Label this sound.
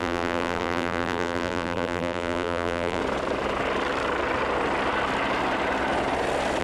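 helicopter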